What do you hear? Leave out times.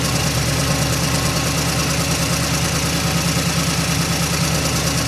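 Truck engine running steadily, a low even pulsing drone that holds one pitch with no revving.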